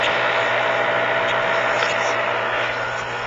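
Steady background hum and hiss with a few faint small clicks.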